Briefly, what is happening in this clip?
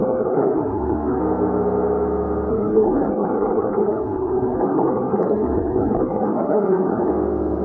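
Large hammered gong played continuously.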